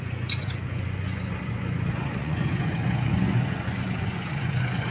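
Steady low background rumble, with a brief faint clink about half a second in.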